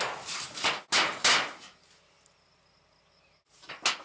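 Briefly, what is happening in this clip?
Hand work on wood: bursts of knocks, scraping and rasping sawing-like strokes.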